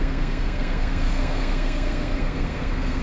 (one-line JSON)
{"title": "Sec., Zhongshan Rd., 蘇澳鎮聖湖里 - Traffic Sound", "date": "2014-07-28 13:19:00", "description": "At the roadside, Traffic Sound, Trains traveling through, Hot weather", "latitude": "24.61", "longitude": "121.83", "altitude": "25", "timezone": "Asia/Taipei"}